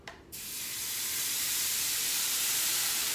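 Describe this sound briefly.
Water poured into a hot cast-iron skillet of browned flour and pan drippings, hissing and sizzling loudly as it flashes to steam.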